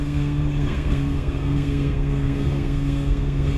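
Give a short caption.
Yamaha WaveRunner FX HO jet ski running at speed: a loud, steady engine drone over rushing water and wind.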